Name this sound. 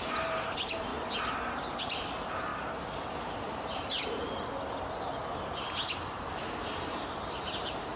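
bird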